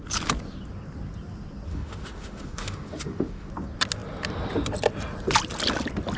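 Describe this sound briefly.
Scattered clicks, knocks and rattles of fishing gear being handled in a plastic kayak while a small fish is unhooked in a rubber-mesh landing net and clipped into a lip gripper.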